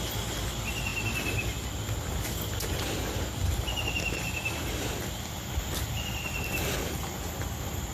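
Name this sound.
animal call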